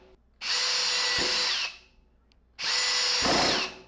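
36-volt Metabo HPT hammer drill driving two long screws into lumber on clutch setting 3: two runs of about a second each, the motor pitch falling away as each run stops.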